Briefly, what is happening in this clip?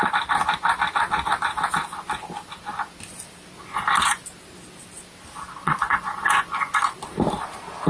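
Lock pick scraping and clicking inside an EVVA MCS magnetic cylinder lock, picked up closely by a contact mic.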